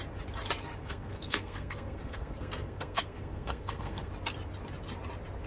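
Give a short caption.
Close-miked chewing and eating sounds: irregular wet clicks, smacks and small crunches of two people chewing roast pork and rice with their mouths, a few snaps louder than the rest.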